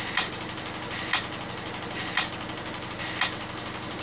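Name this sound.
camera shutter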